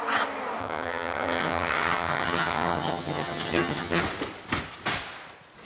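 Ford Fiesta WRC rally car's turbocharged engine running hard on a gravel stage, its pitch sliding up and down, with repeated sharp cracks and bangs; the sound fades away near the end.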